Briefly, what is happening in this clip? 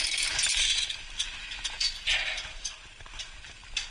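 Mountain bike ridden down a dirt trail.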